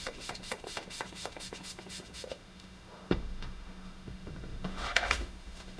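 Quick run of spritzes from the pump of an Urban Decay De-Slick setting-spray bottle, misted onto the face. A thump follows about three seconds in, and a folding fan is flicked open with a short rustle near the end.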